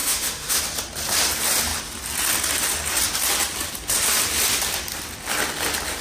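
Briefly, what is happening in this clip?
Paper and cardboard rustling and crinkling as a shoe box is opened and its wrapping handled.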